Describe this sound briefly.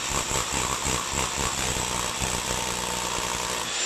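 Electric hammer drill boring through a plastic edge strip into concrete. A short first burst.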